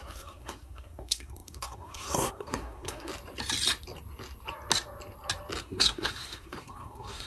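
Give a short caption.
Close-miked chewing and crunching of papaya salad and crisp raw morning glory, with wet mouth sounds and irregular clicks and crackles. A metal spoon clicks and scrapes on the metal serving tray.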